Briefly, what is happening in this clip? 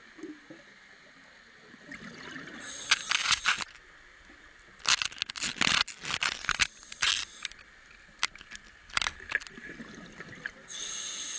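A scuba diver breathing through a regulator underwater.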